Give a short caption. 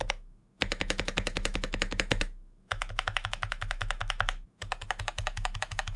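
Typing on a CoolKiller CK108 magnetic-switch keyboard fitted with lubed Outemu Dida silent switches.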